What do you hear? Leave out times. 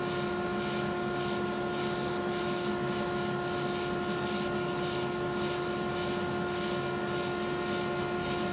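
Grizzly G0458Z 18-inch open-end drum sander and its dust collector running steadily while a painted pine board feeds through on the conveyor at slow speed: an even machine noise with a steady whine over it.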